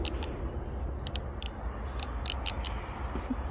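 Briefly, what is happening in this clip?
A string of light, sharp metallic clicks from hand work on engine parts during assembly, irregularly spaced.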